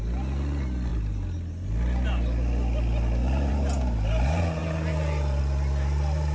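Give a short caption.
A superbike engine being revved, the throttle blipped again and again so the pitch rises and falls.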